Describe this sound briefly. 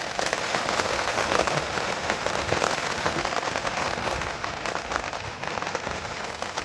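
Rain falling steadily onto a wet street and yard.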